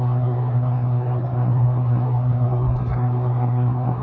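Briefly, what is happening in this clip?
Steady running rumble of an Iryo Frecciarossa 1000 high-speed train heard from inside the carriage, with a strong low hum.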